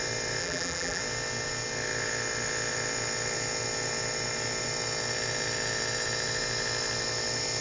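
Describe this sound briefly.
Small permanent-magnet DC motor whining as it is slowed down.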